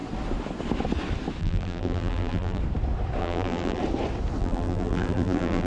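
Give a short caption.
Wind buffeting the microphone of a snowboarder's action camera on a fast run, over the scraping hiss of the snowboard's edges carving packed snow.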